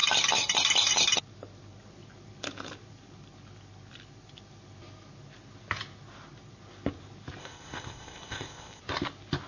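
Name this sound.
fork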